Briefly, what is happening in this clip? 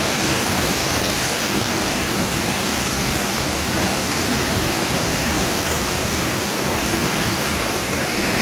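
Fast river water rushing over rocks in rapids: a steady, loud rush.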